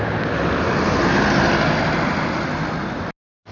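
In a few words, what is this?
road traffic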